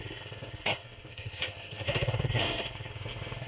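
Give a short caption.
Honda GX160 single-cylinder engine of a home-built snow plow running steadily while it pushes snow.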